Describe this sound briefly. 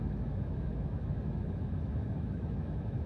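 Steady roar of an airliner's engines and rushing air heard inside the passenger cabin, deep and even throughout.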